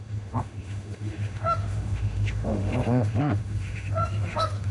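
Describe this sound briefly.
Canada geese calling throughout: a steady run of short honks, with a few longer, louder honks, over a steady low hum and a couple of low thumps.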